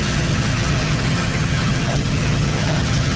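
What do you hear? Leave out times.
Cabin noise of a Beechcraft Bonanza on landing approach: the flat-six piston engine and propeller running steadily with wind rush over the airframe.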